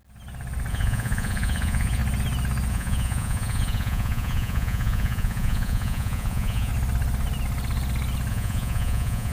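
Rural outdoor ambience: birds chirping in many short falling notes, a steady high-pitched insect whine, and a low steady rumble. It starts after a moment of silence right at the beginning.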